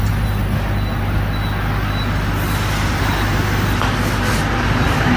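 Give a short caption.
Running machinery: a steady electric hum under a rushing, fan-like noise, as from a laser cutter's exhaust blower and cooling pump.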